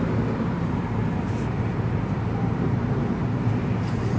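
Steady low road and engine noise of a car driving at highway speed, heard from inside the cabin.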